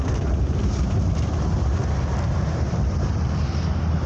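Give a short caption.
Steady low rumble of a road vehicle on the move.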